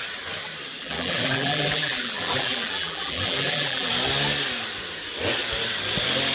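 Gasoline chainsaw running, revving up and falling back about three times as its chain is worked into the butt of a Christmas tree trunk.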